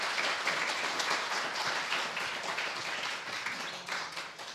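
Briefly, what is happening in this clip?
Audience applauding, with many people clapping.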